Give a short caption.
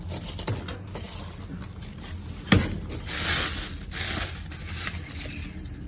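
Hands rummaging through trash in a dumpster: plastic bags and wrappers crinkling and rustling, with items scraping and clicking against cardboard.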